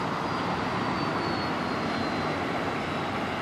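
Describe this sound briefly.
Freightliner Cascadia semi truck's diesel engine running steadily as the tractor-trailer pulls slowly past.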